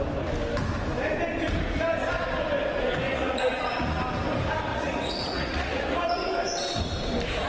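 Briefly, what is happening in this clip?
A basketball being dribbled on a hardwood gym floor, with the thuds echoing in the hall under a steady hubbub of players' and spectators' voices.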